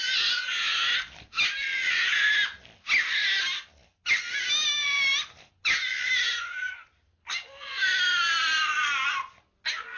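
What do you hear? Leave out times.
A small dog and a cat squabbling.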